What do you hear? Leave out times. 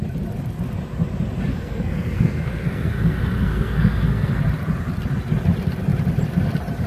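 Narrow-gauge steam train passing.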